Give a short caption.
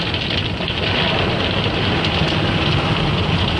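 AVW tunnel car wash equipment heard from inside the car.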